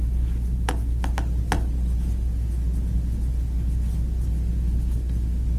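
Pen writing on paper at a table, with a few sharp clicks about half a second in, over a steady low room hum.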